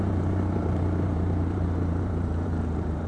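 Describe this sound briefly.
2012 KTM 690 Duke's single-cylinder engine running at steady low revs while riding, with wind and road noise.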